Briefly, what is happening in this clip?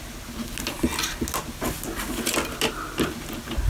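Baling wire being twisted and bent by hand.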